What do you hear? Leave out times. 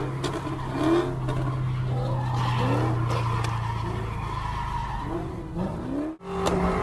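A car drifting, its engine revving up and down while the tyres squeal.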